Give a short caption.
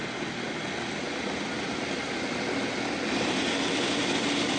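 Countertop blender pureeing chile broth: a few clicks and knocks as the lid goes on.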